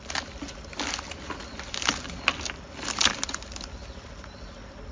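Palm weevil's cocoon of dry palm fibre being torn open by hand: short rustling, crunching noises about once a second, dying away after about three seconds.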